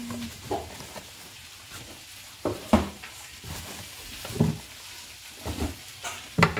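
Household items being shifted about on a kitchen cupboard shelf: plastic wrapping crinkles over a steady hiss, with a few knocks as things are set down, the loudest about three seconds in and a cluster near the end.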